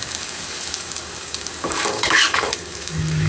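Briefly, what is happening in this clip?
Tofu and mung-bean pancakes sizzling as they fry in oil in a nonstick pan, with clicks and scrapes of a metal slotted spatula turning them.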